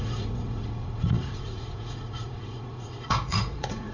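A single low knock about a second in. Near the end come sharp taps of an egg being cracked against the rim of a ceramic bowl.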